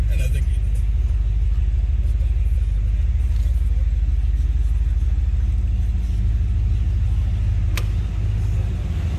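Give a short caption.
A 1984 Dodge D150 pickup's engine idling steadily with a low rumble.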